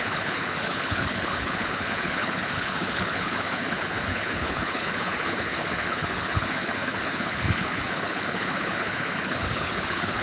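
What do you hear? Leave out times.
Steady hiss of background noise, with a few faint low knocks scattered through it.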